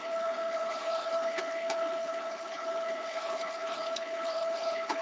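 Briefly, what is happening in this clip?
A steady mechanical whine from a running machine.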